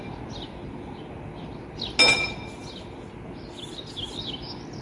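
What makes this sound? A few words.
crossing bell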